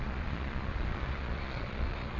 Walking through the Street, Environmental sounds, Motorcycle sound, Traffic Sound, Binaural recordings, Zoom H4n+ Soundman OKM II